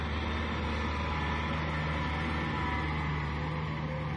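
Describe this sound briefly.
Kubota M6040SU tractor's four-cylinder diesel engine running steadily under load, pulling a rotary tiller through wet paddy mud.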